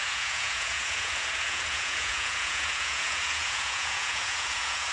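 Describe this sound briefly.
Several Märklin H0 model trains running on Märklin C-track laid on a wooden floor: a steady rushing of wheels and motors over the plastic track, with a low rumble underneath.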